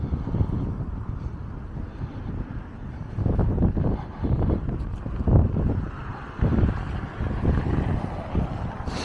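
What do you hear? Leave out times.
Gusty wind buffeting the camera microphone as a low, uneven rumble.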